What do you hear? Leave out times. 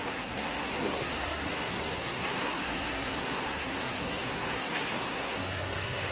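Heavy rain pouring down, splashing on pavement, soil and leaves: a steady even hiss.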